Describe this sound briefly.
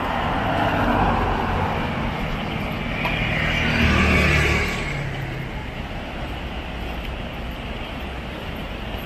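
Road traffic on the road beside the path: cars going past, the sound swelling several times as they pass.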